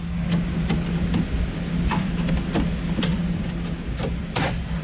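Irregular clicks and clacks of metal and plastic parts inside a server chassis as gloved hands work its levers and pull out boards, with two louder knocks, one about two seconds in and one near the end.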